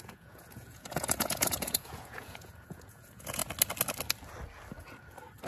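Two bursts of rustling and crackling, about a second each and roughly two seconds apart, from movement through dry leaves and brush on a trail.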